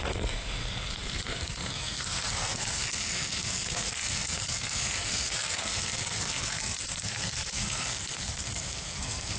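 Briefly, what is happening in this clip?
Trout pieces frying in a GSI Pinnacle pan over a campfire: a steady sizzle with many small pops.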